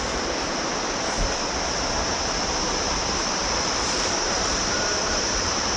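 Steady rushing noise with a steady high-pitched drone over it.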